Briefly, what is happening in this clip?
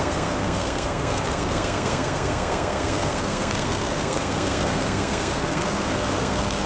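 Number-shaped sparkler burning with a steady hissing crackle, over a low steady hum.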